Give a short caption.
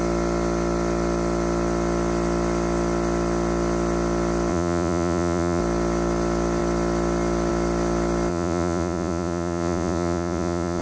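Husky 8-gallon air compressor's motor and pump running steadily, filling the empty tank with air.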